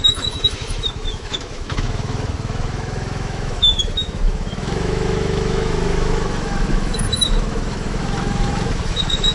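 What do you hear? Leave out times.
Honda Activa scooter's engine running as it rides over a rough gravel and water-filled dirt road, with scattered high clicks and squeaks on top.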